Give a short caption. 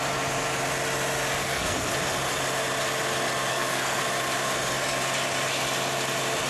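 Small engine powering an orange hydraulic scrap-metal press, running steadily, with a few brief changes in its note.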